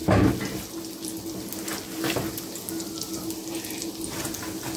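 Pirozhki frying in hot oil in a frying pan: a steady sizzle scattered with small crackles and pops. A loud knock comes about a third of a second in, and a softer one a couple of seconds later.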